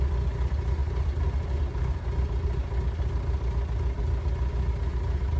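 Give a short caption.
Kawasaki Zephyr 1100's air-cooled inline-four engine idling steadily.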